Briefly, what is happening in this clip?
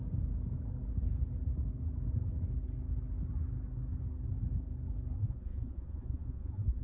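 A motor cruiser's engine running steadily under way, a low rumble with a faint steady hum.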